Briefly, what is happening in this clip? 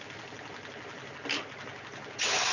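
Bench-mounted belt sander running, with short wooden strips pressed against the moving belt again and again to sand off old varnish.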